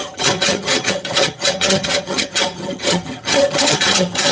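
A steel rasp scraping inside a metal organ pipe as the pipe is turned around it by hand, in quick repeated strokes of about three a second. The rasp is filing solder drips off the inside of the pipe.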